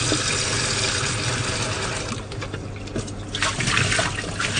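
Kitchen tap water running into a plastic washing-up bowl held in a stainless steel sink, the steady pour stopping about two seconds in; the water is then swirled and sloshed around the bowl and tipped out into the sink in irregular splashes.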